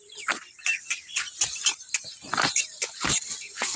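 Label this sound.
foliage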